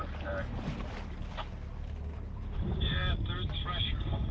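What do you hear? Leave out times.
A small boat's engine running, with wind buffeting the microphone and a steady low rumble, under talk among the crew.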